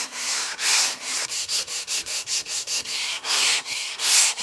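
Hand sanding of faired fiberglass with a long sanding board: repeated back-and-forth rasping strokes. The strokes come quicker and shorter in the middle stretch.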